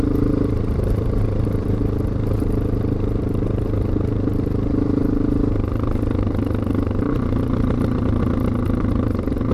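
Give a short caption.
Onboard sound of a 2002 BMW F 650 GS single-cylinder engine with a Scorpion slip-on exhaust, riding under way, its note changing in steps a few times as the throttle and gears change.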